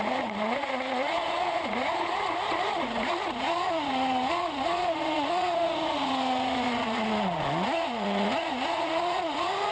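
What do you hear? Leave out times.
Small nitro (glow-fuel) engine of a radio-controlled buggy, heard up close from a camera mounted on the car. It runs loud and rises and falls in pitch with the throttle.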